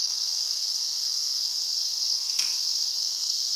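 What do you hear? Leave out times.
A steady chorus of insects, a constant high-pitched shrill hiss without pauses.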